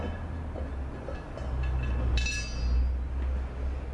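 A metal tool or part strikes metal once, a bit over two seconds in, and rings briefly before it fades. Under it runs a steady low hum.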